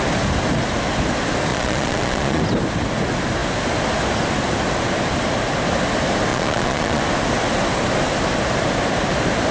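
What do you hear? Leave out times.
Water rushing steadily through the open spillway gates of the Tungabhadra dam and churning below them, released because the reservoir is full.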